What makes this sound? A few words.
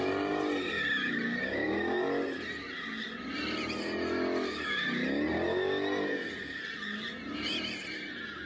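car engine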